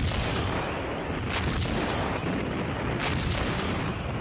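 Battle gunfire: three bursts of rapid shots about a second and a half apart over a continuous rumble of firing.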